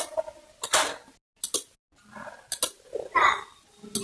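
Computer mouse button clicks, short and sharp, mostly in quick pairs about once a second, with a brief faint sliding sound a little after three seconds.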